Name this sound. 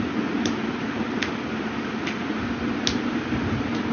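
room noise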